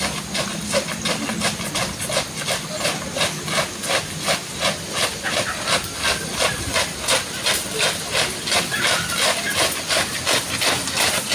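Footsteps of a group jogging in step on a sandy dirt path, a regular beat of about three steps a second that grows louder as the runners come closer.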